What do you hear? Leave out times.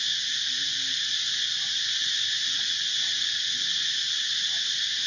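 A steady, high-pitched insect chorus, shrill and unbroken, with no change in level.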